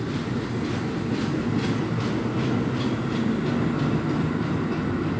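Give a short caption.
Budd R-32 stainless steel subway train pulling out of the station and running off into the tunnel, its wheels clicking over the rail joints.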